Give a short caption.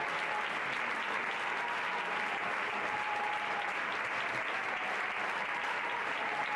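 Large audience applauding: a steady, dense round of clapping.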